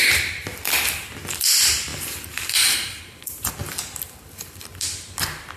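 Glossy slime being pressed and poked by hands on a table, giving a series of sharp pops and clicks, roughly one every half second to a second, the loudest a little under one and a half seconds in.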